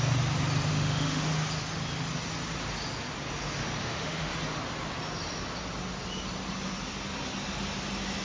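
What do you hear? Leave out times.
Slices of tempeh deep-frying in hot oil in a nonstick pan, a steady sizzle, with a low hum underneath.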